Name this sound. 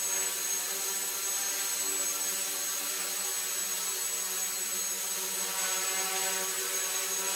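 hexacopter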